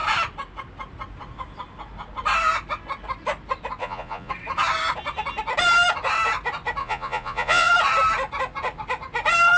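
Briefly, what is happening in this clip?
Chickens clucking.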